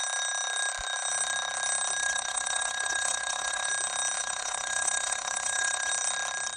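Mechanical twin-bell alarm clock ringing continuously, a steady high metallic ring that breaks off briefly near the end.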